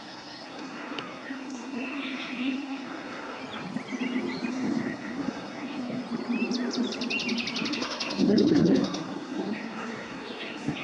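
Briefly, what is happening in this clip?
Several wild songbirds singing and chirping.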